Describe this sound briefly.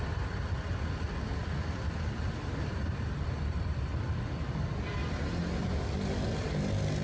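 Slow freight train of empty flatcars rolling past close by.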